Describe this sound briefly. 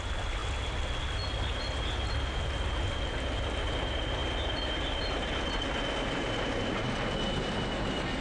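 A diesel locomotive hauling carriages passing along a heritage railway line: engine running and wheels rolling on the rails, with clickety-clack.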